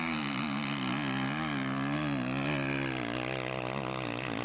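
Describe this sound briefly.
Dirt bike engine revving up and down under load as it climbs a steep dirt hill, the pitch rising and falling again and again with the throttle.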